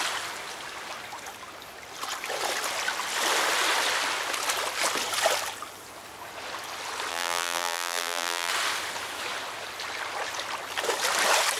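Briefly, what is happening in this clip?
River water running and lapping at the bank.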